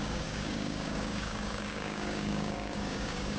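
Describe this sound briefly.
Engine-driven pressure washer running, its steady engine note under the loud hiss of the high-pressure water jet. The hiss grows and drops abruptly several times.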